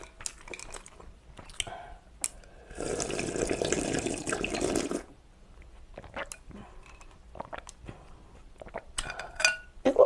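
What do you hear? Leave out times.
Close-miked eating of chewy jjolmyeon noodles: wet chewing and mouth clicks throughout.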